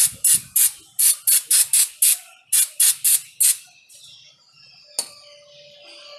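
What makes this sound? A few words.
aerosol spray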